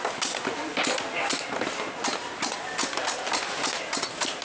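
A coconut being hacked open with a knife: quick, sharp chops, about four a second in an uneven rhythm.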